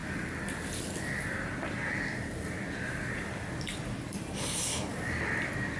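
Close-up eating sounds of a man eating rice with snake gourd fry by hand from a steel plate. Soft squishing comes first as his fingers mix the food. About three and a half seconds in he takes a mouthful, with a couple of small clicks and a louder wet burst, followed by chewing.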